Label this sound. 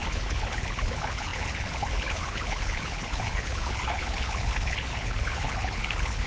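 running water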